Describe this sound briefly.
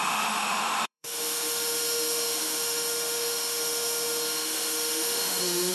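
Upright vacuum cleaner running steadily over a carpet runner, sucking up fine powdery dirt; its motor pitch sags briefly a few times.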